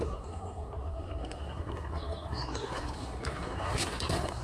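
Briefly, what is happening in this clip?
RC rock crawler clambering over rock: its tyres, wheels and chassis knocking, tapping and scraping on the stone.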